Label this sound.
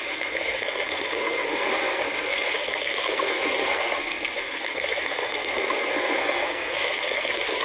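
water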